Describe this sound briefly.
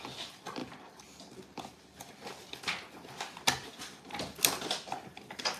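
Dogs chewing dehydrated pig ears.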